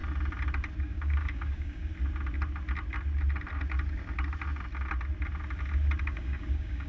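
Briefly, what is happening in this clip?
Wind rushing over a hang glider's wing-mounted camera in flight: a steady heavy low rumble with scattered flurries of crackle from gusts hitting the microphone.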